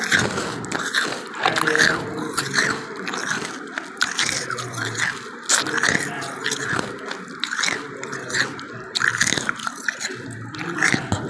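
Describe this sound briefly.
A person biting and chewing a chunk of white freezer frost: a crisp crunch with each bite, many crunches in quick, uneven succession.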